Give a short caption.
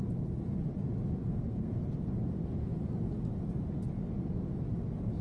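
Steady cabin noise of a jet airliner descending on approach, heard inside the cabin: the jet engines and rushing air make a deep, even rumble that does not change.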